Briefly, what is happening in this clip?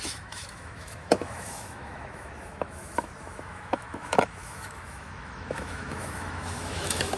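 Scattered sharp clinks and knocks of gold-prospecting gear (metal pan, tools) being handled and set down on bedrock.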